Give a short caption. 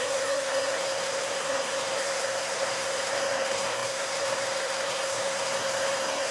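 Upright vacuum cleaner running steadily: a constant motor whine over a rush of air, with no change in speed.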